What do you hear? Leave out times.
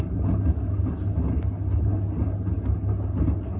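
Front-loading washing machine in its wash phase, the drum turning a load of laundry through foamy water, with sloshing over a steady low hum.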